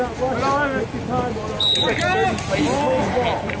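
Indistinct, fairly faint voices of players and people along the sideline calling out across an open field. About two seconds in come a couple of sharp clicks and a brief high tone.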